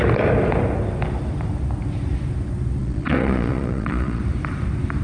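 A tossed tennis ball landing on a gym floor and bouncing, the bounces coming quicker as it settles; a second toss lands about three seconds in and bounces the same way, echoing in the large gym.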